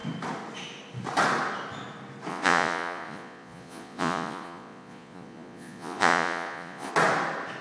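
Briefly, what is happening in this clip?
A squash rally.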